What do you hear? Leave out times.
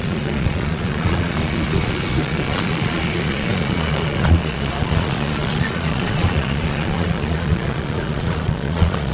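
Exhaust of the Windy City stationary engine discharging through an underground exhaust pit: a steady, low, rapidly pulsing rumble.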